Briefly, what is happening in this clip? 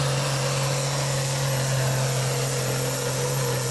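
Competition pulling tractor's engine running flat out under load on a pull.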